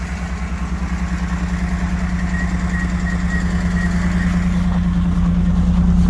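BMW E39 528i's inline-six engine idling steadily just after a cold start, the exhaust not yet bolted back up, with a quick even pulse and a hum that grows gradually louder. The owner says it is not sounding too good.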